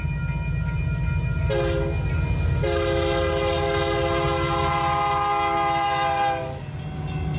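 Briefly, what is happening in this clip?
Diesel train horns at grade crossings. First a multi-note horn sounds over the heavy rumble of a passing train.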